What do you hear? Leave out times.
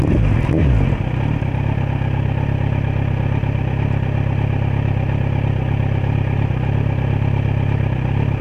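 Kawasaki Z900's inline-four through a LeoVince LV10 Carbon slip-on exhaust.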